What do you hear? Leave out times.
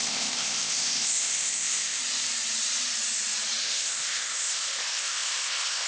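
Super stock diesel pulling tractor running at full power under load, a loud steady rush of engine and turbocharger noise.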